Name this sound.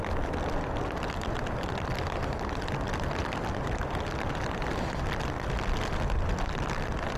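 rain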